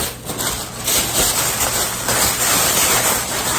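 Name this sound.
plastic bag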